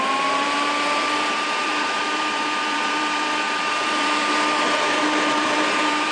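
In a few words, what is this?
computer fan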